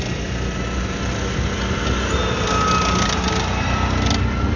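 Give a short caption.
Light tracked armoured vehicle driving past close by on grass: the engine runs under a continuous clatter of its steel tracks and running gear.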